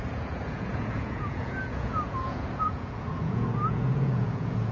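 Street traffic: a steady rumble of passing cars, with one vehicle's engine growing louder from about three and a half seconds in. Short high chirps come and go throughout.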